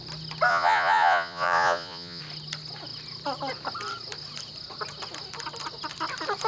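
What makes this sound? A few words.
chickens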